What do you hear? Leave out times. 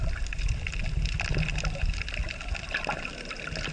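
Underwater water noise from a snorkel over a reef: a steady low rumble of moving water with many scattered faint clicks and crackles.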